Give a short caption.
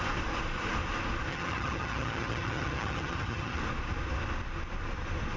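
BMW R1200R's boxer-twin engine running at a steady cruise while riding along an open road, with a steady rush of wind and road noise over it.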